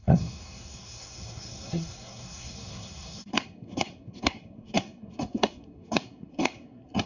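Kitchen tap running into a stainless-steel sink after a single thump, then cutting off a little past halfway. A chef's knife then slices leeks into rounds on a cutting board, each cut ending in a sharp click on the board, about two a second.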